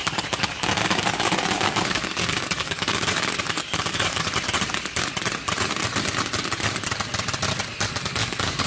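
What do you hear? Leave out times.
Sanseverese-style fireworks battery firing its finale: a dense, rapid string of firecracker bangs like machine-gun fire.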